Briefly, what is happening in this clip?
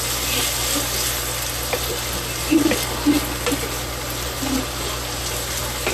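Wooden spatula stirring and scraping sautéed bottle gourd and ground pork in a nonstick frying pan, with scattered light knocks against the pan over a faint sizzle.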